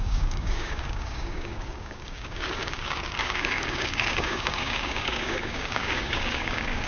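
Mountain bike rolling along a gravel path: tyres crunching over loose stones, with scattered light ticking like a coasting freewheel. The tyre noise grows louder about two and a half seconds in.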